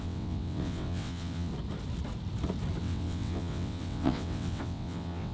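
Steady wind rumble on the microphone, with a few soft knocks of a knife cutting fish into small pieces; one sharper knock about four seconds in.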